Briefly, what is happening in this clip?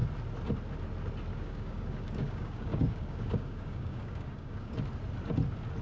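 Car windshield wipers sweeping across a wet windshield, knocking at the ends of their strokes.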